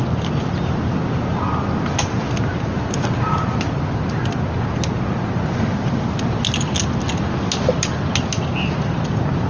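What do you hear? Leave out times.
Metal climbing hardware on a tree climber's harness (carabiners and rope devices) clinking and jangling as the rope is handled.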